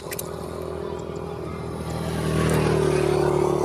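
Engine of a passing motor vehicle, growing louder to a peak about two and a half seconds in and then fading. Two sharp clicks come just after the start.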